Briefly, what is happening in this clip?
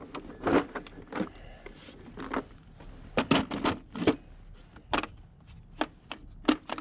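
Hand tools and metal parts clicking and clanking in irregular sharp knocks as accessories are unbolted from a diesel engine.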